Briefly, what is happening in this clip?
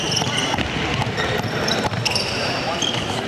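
Sneakers squeaking in many short high chirps and footfalls thudding on a hardwood gym floor as players run and cut, under constant talk and calls from players and spectators.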